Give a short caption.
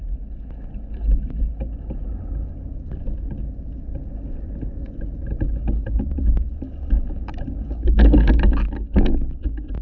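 Muffled underwater rumble of water rushing past a camera being lowered on a fishing line, with scattered knocks and clicks.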